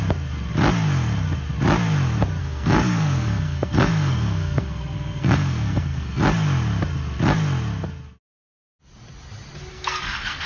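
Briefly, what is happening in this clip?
Ducati 1199 Panigale's Superquadro V-twin breathing through a Termignoni full exhaust.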